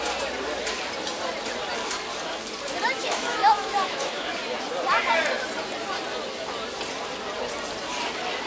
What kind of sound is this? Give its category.
Soundscapes > Nature